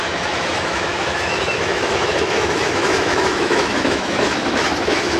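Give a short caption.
Freight cars (covered hoppers and boxcars) of a long mixed freight train rolling past, with a steady rumble and the clickety-clack of wheels over the rail joints.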